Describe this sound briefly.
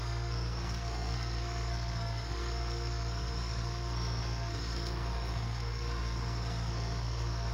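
MTZ-892 tractor's four-cylinder diesel engine running steadily under load, pulling a field cultivator, heard from inside the cab.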